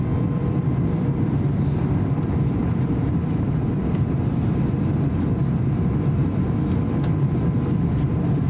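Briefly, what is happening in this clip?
Steady cabin noise inside an Airbus A350-900 in descent: an even rumble of its Rolls-Royce Trent XWB engines and airflow over the fuselage, with a faint steady hum on top.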